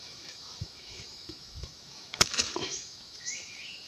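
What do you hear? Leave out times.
Steady high buzz of forest insects, with scattered light clicks and rustles as a freshly dug wild yam tuber and the leaf litter around it are handled.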